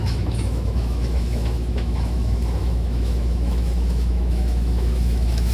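Steady low rumble of a Hankyu train running, heard inside the passenger car, with a few brief sharp clicks from the running gear.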